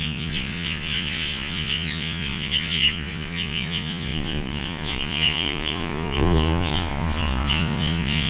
Birdsong, Traffic Sound, The weather is very hot
Zoom H2n MS +XY
9 September 2014, ~10:00